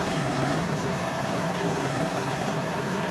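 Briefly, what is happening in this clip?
Helicopter cabin noise in flight: a steady, loud engine and rotor drone with a constant whine above it.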